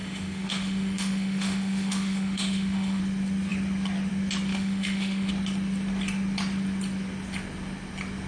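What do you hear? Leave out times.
Scattered, irregular sharp clicks over a steady low hum.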